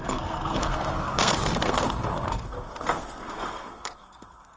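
Front of a car crashing into a minibus crossing its path: a loud crunching impact of buckling metal and plastic lasting about two seconds, a few sharper knocks, then the noise dies away.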